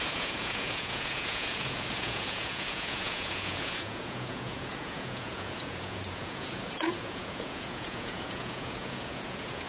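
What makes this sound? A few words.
pocket watch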